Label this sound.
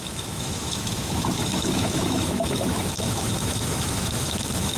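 underwater ambience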